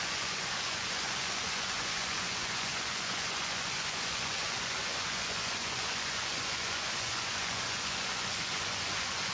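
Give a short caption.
Steady rush and splash of water pouring in a curtain from the rim of a mushroom-shaped splash-pad fountain.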